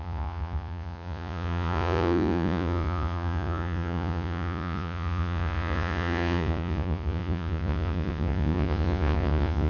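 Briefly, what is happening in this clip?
Daelim Daystar 125 cc V-twin motorcycle engine running at low road speed, heard from the rider's seat.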